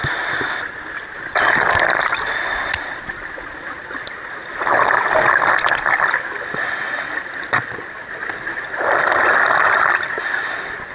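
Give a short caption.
Scuba diver breathing underwater through a regulator.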